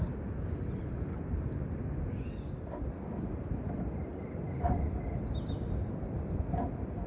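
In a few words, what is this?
rooster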